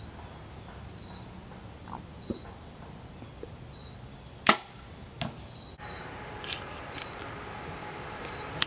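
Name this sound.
compound bow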